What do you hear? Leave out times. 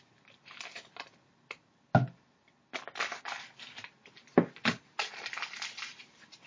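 Butter wrapper being crinkled and peeled off a stick of butter by hand, in irregular rustling bursts with short pauses.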